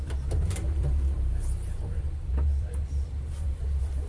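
MINI GP2 race car's engine idling, a steady low hum heard from inside the cabin. A few sharp clicks and knocks come in the first second, with one more about two and a half seconds in.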